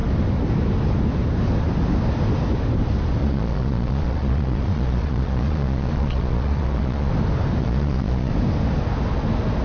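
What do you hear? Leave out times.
Steady wind rush on a car-mounted camera's microphone over road and engine noise while driving.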